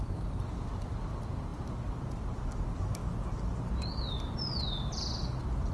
Cra. 8 ## 107 - 41, Bogotá, Colombia - Santa Ana wets
In this audio you will hear many sounds such as the sound of birds, cars passing, a person's footsteps, a dog's footsteps, wind, a person's cleaning dishes in his apartment
Región Andina, Colombia, 23 May 2021, 06:30